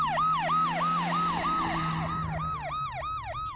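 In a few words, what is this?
siren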